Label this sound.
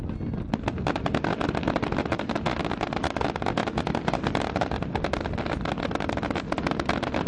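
fireworks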